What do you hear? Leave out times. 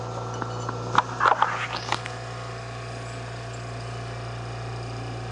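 Handling noise.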